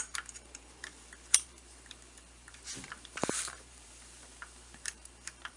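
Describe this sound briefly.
Irregular small clicks, taps and brief scrapes of metal parts being handled as a spring-loaded primer probe shaft is worked into position on a reloading press.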